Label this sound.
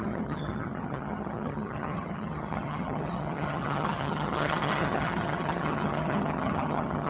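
vehicle engine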